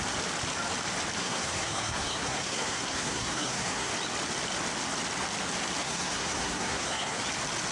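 Running water of a small stream, a steady even rush.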